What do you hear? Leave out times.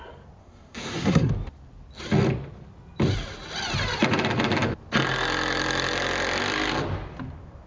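Cordless DeWalt drill-driver driving screws.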